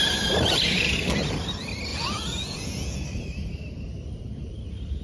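Brushless electric motor of a large RC monster truck whining as it drives past close by, loudest at the start. The whine rises and falls as the truck speeds away and fades out. There is a thump about half a second in.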